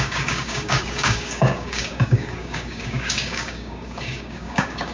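Knife cutting a package of bacon in half: scattered knocks and clicks, the sharpest about one and a half seconds in.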